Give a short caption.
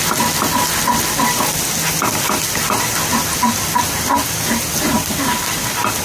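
Minced garlic and ginger sizzling in hot oil in a pan, with a spatula scraping and clicking against the pan as it is stirred.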